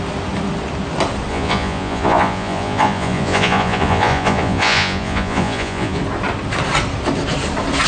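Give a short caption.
Scattered small plastic clicks and taps as a plastic trim cover is pressed and snapped onto a side-mirror mount on a pickup truck's door.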